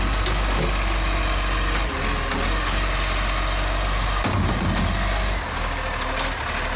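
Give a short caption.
Diesel engine of a side-loader garbage truck running as it drives along and pulls in beside the bins.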